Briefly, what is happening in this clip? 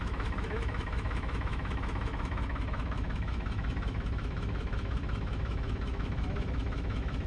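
1948 Ferguson TEA20 tractor's 1.9-litre four-cylinder petrol engine idling steadily.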